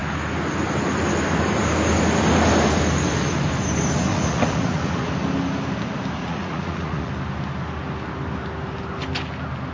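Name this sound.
vehicle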